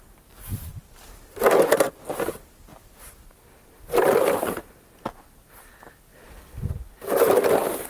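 Snow shovel scraping as it pushes snow along a path, three strokes about two and a half seconds apart, with a few dull thumps between them.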